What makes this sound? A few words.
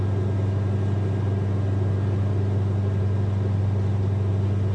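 machinery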